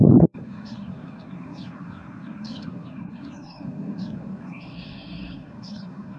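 A brief loud low rumble that cuts off sharply about half a second in, then small wild birds chirping again and again over a steady low background hum, with one buzzy trill about five seconds in.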